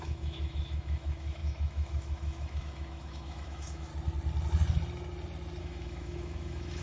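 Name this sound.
diesel locomotive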